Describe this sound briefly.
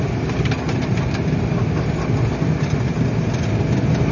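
Suzuki DA17V kei truck driving on a gravel road, heard from inside the cab: a steady engine drone with tyre rumble from the loose road surface and a few faint clicks.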